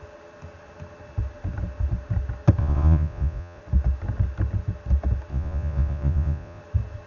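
Typing on a computer keyboard: a quick, irregular run of dull keystroke thumps that starts about one and a half seconds in and stops near the end.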